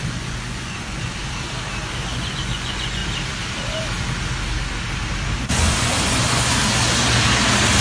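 Steady rushing noise over a flooded road; about five and a half seconds in it jumps louder to traffic driving through the floodwater, a steady engine hum with the wash of tyres through water.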